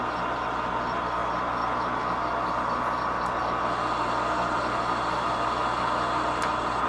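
Metal lathe running steadily, its spindle and chuck turning a rifle barrel: an even motor-and-gear hum with a steady whine. A couple of faint light ticks come late on.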